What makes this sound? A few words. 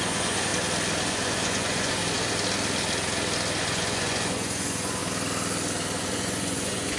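mini bike engine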